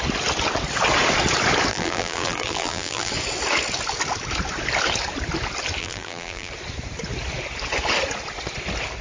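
Wind buffeting the microphone over open water. Small splashes come now and then as a hooked fish thrashes at the surface while it is played in.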